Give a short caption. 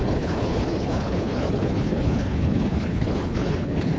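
Freight train of railroad tank cars rolling past, their steel wheels running on the rails with a steady, unbroken noise.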